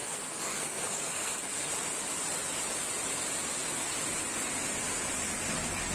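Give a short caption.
Heavy rain falling steadily, a dense hiss of downpour on the road and surroundings.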